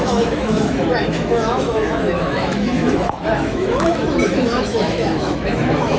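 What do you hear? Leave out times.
Indistinct chatter of restaurant diners filling the room, with no clear words.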